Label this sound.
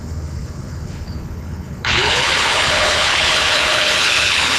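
angle grinder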